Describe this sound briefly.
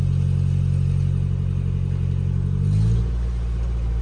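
Nissan 720 pickup's swapped-in Z24 four-cylinder engine, heard from inside the cab while driving.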